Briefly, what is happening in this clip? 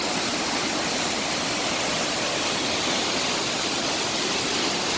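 The Pailón del Diablo waterfall pouring down: a steady, unbroken rush of falling water.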